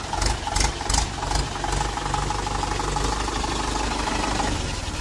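Mahindra 415 DI tractor's diesel engine running at low speed, a steady clatter, with a run of sharp ticks in the first couple of seconds; the engine sound dies down near the end.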